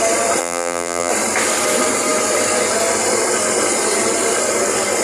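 Battered fish deep-frying in a karahi of hot oil: a steady sizzle of bubbling oil, with one brief sharp click about one and a half seconds in.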